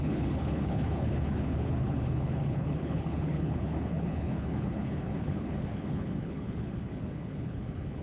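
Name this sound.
diesel locomotive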